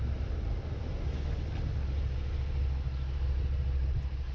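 Suzuki SV650 V-twin motorcycle running at low road speed, with wind rumble on the microphone: a steady, loud low drone.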